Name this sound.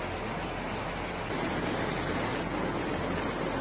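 floodwater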